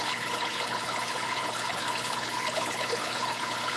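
Water running steadily in a reef aquarium sump, with a steady hum beneath it.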